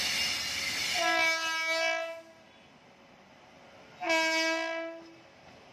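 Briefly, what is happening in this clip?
An Indian Railways WAP-7 electric locomotive sounding its air horn as it arrives.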